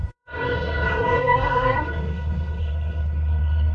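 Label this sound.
train horn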